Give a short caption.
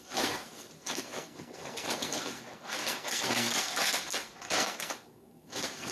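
Plastic food packaging rustling and crinkling as packaged groceries are taken from a bag and set down on a wooden table.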